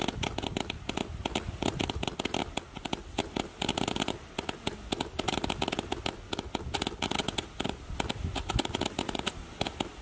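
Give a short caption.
Three Robo-Eagle barrage candles firing at once, a dense, continuous stream of rapid small pops as shot after shot launches.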